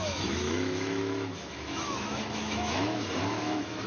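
Monster truck's supercharged V8 revving in bursts as it drives. It climbs to a high rev about half a second in, drops about one and a half seconds in, and climbs again near three seconds, with crowd noise underneath.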